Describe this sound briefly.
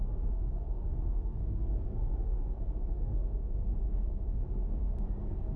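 Car driving along a gravel road, heard from inside the cabin: a steady low rumble of tyres on the gravel and the engine, with a few faint ticks.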